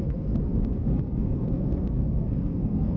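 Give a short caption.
Airbus A320 takeoff roll heard from inside the cabin: the jet engines at high thrust make a steady, heavy rumble as the airliner speeds down the runway. Small knocks and rattles from the cabin and landing gear sound throughout.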